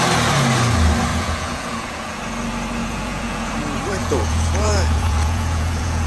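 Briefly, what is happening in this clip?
Supercharged 6.2-litre LT4 V8 of a 6th-gen Camaro ZL1, breathing through a Roto-Fab cold air intake, revved in about seven quick blips that each climb and fall back.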